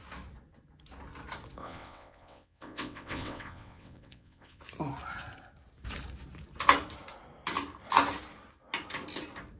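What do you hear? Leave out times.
Hand ratchet clicking in repeated short runs as the nuts and bolts on a boiler heat exchanger's cover panel are backed off, with metal clinks of the socket and loose fasteners between runs.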